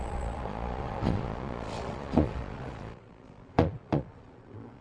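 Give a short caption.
Lewmar stainless steel round portlight being pushed and worked by hand into a rough-cut hole in a fibreglass cabin side, which is too tight for it yet. The metal frame makes repeated knocks and bumps against the fibreglass.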